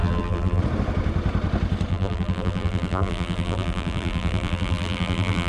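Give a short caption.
Motorcycle engine running at low speed down a rough dirt trail, with a few short blips of the throttle.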